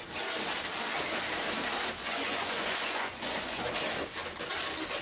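Inflated latex twisting balloons rubbing against each other and against hands as a balloon figure is twisted and handled, a dense scratchy rubbing with many short crackles.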